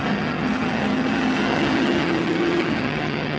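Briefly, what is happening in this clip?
Racing saloon car's engine heard from inside its stripped, roll-caged cabin, running hard on the track. Its pitch rises and falls again and again as the car accelerates and slows through the laps.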